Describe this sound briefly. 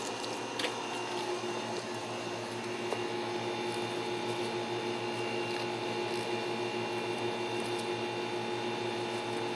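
Steady machine hum made of several steady tones over a low hiss, with a few faint clicks.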